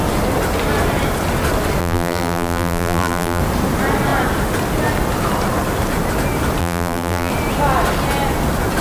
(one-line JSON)
{"title": "Rożana 2 - Park Grabiszyński słyszany z werandy", "date": "2021-04-22 18:51:00", "description": "Słońce uformowało się około 4,567 mld lat temu na skutek kolapsu grawitacyjnego obszaru w dużym obłoku molekularnym. Większość materii zgromadziła się w centrum, a reszta utworzyła orbitujący wokół niego, spłaszczony dysk, z którego ukształtowała się pozostała część Układu Słonecznego. Centralna część stawała się coraz gęstsza i gorętsza, aż w jej wnętrzu zainicjowana została synteza termojądrowa. Naukowcy sądzą, że niemal wszystkie gwiazdy powstają na skutek tego procesu. Słońce jest typu widmowego G2 V, czyli należy do tzw. żółtych karłów ciągu głównego; widziane z Ziemi ma barwę białą. Oznaczenie typu widmowego „G2” wiąże się z jego temperaturą efektywną równą 5778 K (5505 °C), a oznaczenie klasy widmowej „V” wskazuje, że Słońce, należy do ciągu głównego gwiazd i generuje energię w wyniku fuzji jądrowej, łącząc jądra wodoru w hel. Słońce przetwarza w jądrze w ciągu sekundy około 620 mln ton wodoru.", "latitude": "51.09", "longitude": "16.99", "altitude": "123", "timezone": "Europe/Warsaw"}